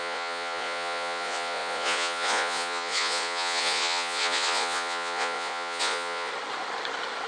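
Clear plastic bag of small fittings being handled: irregular crinkles and clicks, thickest through the middle, over a steady background tone.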